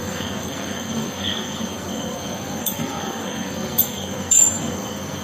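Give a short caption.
Crickets chirping steadily in the background.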